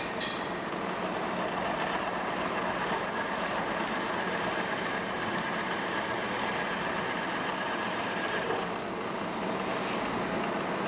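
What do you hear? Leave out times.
TM807A cylinder boring and honing machine running with a steady mechanical whir and rattle.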